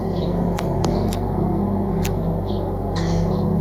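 Steady low rumble and hum of distant traffic, with two sharp clicks about a second and a half apart.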